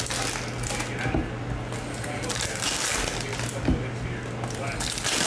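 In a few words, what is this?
card pack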